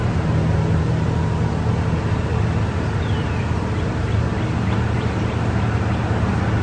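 Outdoor background ambience: a steady low rumble with a faint, short falling bird chirp about three seconds in.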